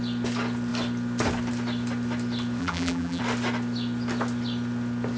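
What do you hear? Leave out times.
Kenmore microwave oven running with a spaghetti squash inside, giving a steady electrical hum. Scattered short clicks and crackles sound over it.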